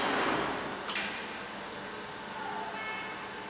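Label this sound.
beam saw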